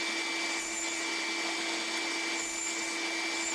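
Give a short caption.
Small wood lathe and dust extractor running steadily while a turning tool scrapes the spinning epoxy resin pen blanks.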